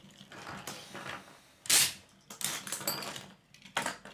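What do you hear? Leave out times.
Metal Beyblade spinning tops spinning and clattering in a shallow tray: irregular sharp clicks and knocks as they strike each other and the tray wall, with short scraping spells in between.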